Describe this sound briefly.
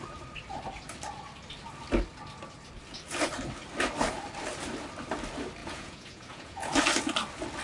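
Dry palm-leaf thatch rustling and crackling in bursts as it is handled, with sharp clicks.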